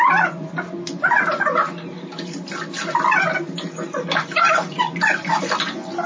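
A young child whimpering and crying in short, repeated bursts while water is poured over his head during a hair rinse, with water splashing over a steady low drone.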